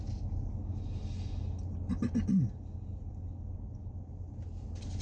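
A man clears his throat: one short, loud voiced burst of three quick pulses a little over two seconds in, over a steady low hum.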